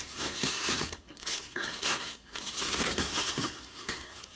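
Irregular crinkling and rustling of wrapping or packaging as a gift package is rummaged through.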